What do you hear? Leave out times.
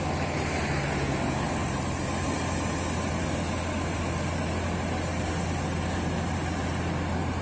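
Skid steer loader's engine running steadily.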